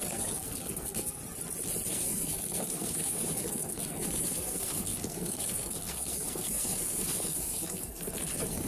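Mountain bike riding fast down a rough dirt trail: steady tyre noise with a constant rattle of small knocks from the bike over bumps, and wind on the microphone.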